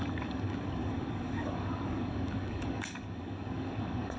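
A steady background hum with light rustling and a few short clicks, the sharpest about three seconds in.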